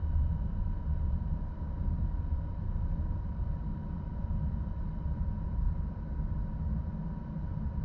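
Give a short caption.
Inside a moving passenger train car: the steady low rumble of the train rolling over the track, with a faint steady whine above it.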